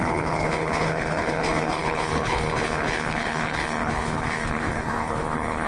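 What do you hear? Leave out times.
Radio-controlled model Gypsy Moth's motor droning overhead in flight, a steady pitched hum that holds its note.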